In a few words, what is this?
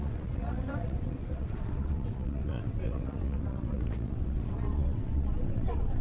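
ferry engine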